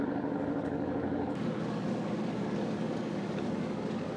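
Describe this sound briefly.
A sailboat's inboard engine running steadily as the boat motors along.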